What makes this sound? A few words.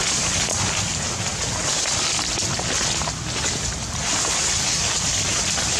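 rustling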